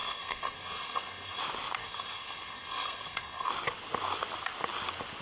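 Footsteps swishing and crunching through dry grass and crop stubble, with scattered sharp snaps, the loudest about three seconds in.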